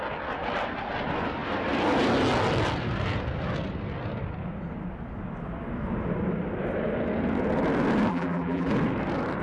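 Eurofighter Typhoon's twin Eurojet EJ200 turbofan engines at display power as the jet banks overhead: loud, rushing jet noise that swells about one and a half seconds in and again later as the aircraft passes.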